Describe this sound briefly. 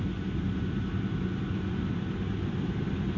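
John Deere X9 1100 combine harvester working at full load in canola: a steady diesel-engine drone mixed with the rush of its threshing machinery, growing gradually louder.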